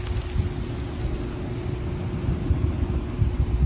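Wind buffeting the microphone, a low uneven rumble, with a faint steady hum underneath.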